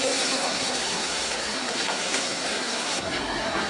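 Steady outdoor street noise on a rainy street, with a few faint voices and light clicks.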